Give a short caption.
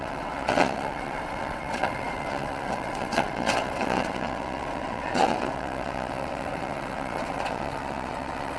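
Diesel engine of a crawler loader running steadily at idle.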